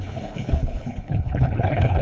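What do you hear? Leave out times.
Scuba diver breathing through a regulator, heard underwater: a low, bubbling rush of exhaled air.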